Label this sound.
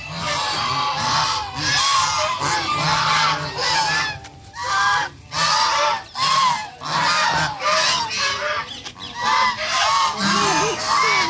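goose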